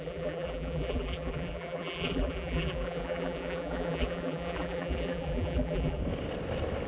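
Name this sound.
longboard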